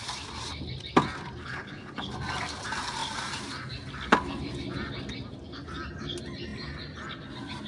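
Raspy scraping of a straightedge worked over fresh cement plaster on a wall. Two sharp knocks stand out, about one second and about four seconds in.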